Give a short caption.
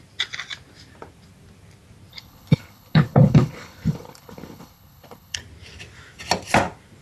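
Scattered clicks and light metallic knocks as a motorcycle-style brake caliper is handled and offered up onto the moped's front fork beside the brake disc, with a few sharper clicks and short gaps of quiet between them.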